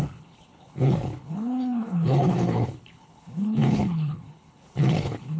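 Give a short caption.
Lion roaring in a long bout.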